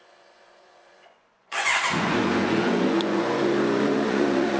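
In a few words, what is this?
motorcycle engine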